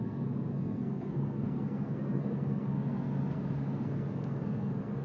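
Ingersoll Rand 750 portable towable air compressor running, its diesel engine holding a steady speed with an even, deep hum.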